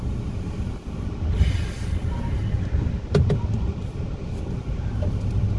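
Steady low rumble of a car heard from inside the cabin, with a brief hiss about two seconds in and a couple of sharp clicks about three and a half seconds in.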